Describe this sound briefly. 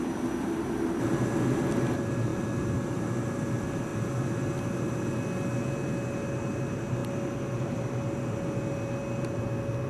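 Electric commuter trains standing at a station, giving a steady electrical hum with a faint high whine.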